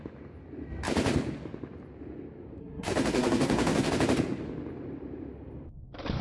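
M249 light machine gun firing .223 rounds in three bursts of automatic fire, the last and longest lasting about a second and a half. About a second before the end, the sound changes abruptly to a duller, rapid rattle.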